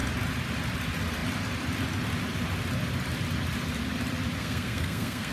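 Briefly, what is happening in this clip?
Steady, even hiss with a low rumble underneath: room noise around a model railroad layout.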